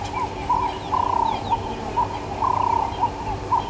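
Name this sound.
animal call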